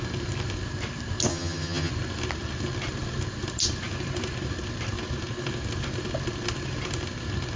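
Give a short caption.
Thin stream of tap water trickling into a bathroom sink, with small drips, splashes and ticks as a kitten laps at and paws the stream.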